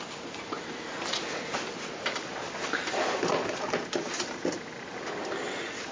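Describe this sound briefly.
Light rustling and scattered small clicks and knocks of merchandise and packaging being handled and rummaged through in a box.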